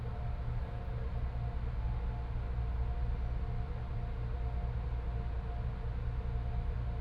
Changhua Station, Taiwan - station
From station hall to station platform, Zoom H4n+ Soundman OKM II
Changhua County, Taiwan, 8 October, 15:16